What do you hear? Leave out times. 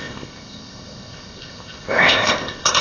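Metal spark plug socket and extension clinking against the engine while a spark plug is fitted into a Saab V4.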